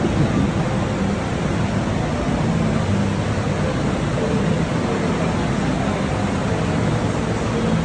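Steady, even rushing noise of moving water along the boat ride's aquaculture tanks, with no breaks or sudden sounds.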